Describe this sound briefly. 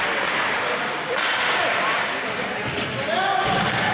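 Ice hockey rink sounds.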